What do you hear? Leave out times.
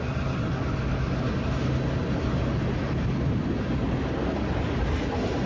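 CN freight train's diesel locomotive sounding its multi-tone horn.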